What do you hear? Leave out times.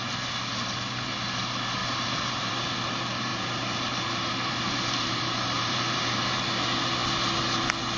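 JCB Fastrac tractor's diesel engine running steadily under load while it pulls a Krone loader wagon picking up grass, growing gradually louder as it approaches.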